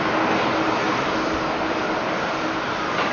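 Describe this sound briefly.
Boeing 787 airliner's Rolls-Royce Trent 1000 jet engines at takeoff thrust through the takeoff roll.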